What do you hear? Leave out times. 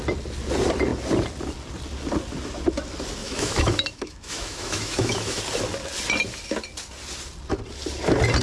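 Rubbish being handled and bagged: a plastic bin bag rustling, and drink cans and glass bottles clinking and clattering in a long, irregular run of knocks.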